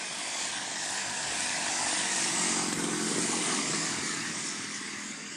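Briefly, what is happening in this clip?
Engine and propeller of a radio-controlled scale L-19 Bird Dog model airplane coming in to land.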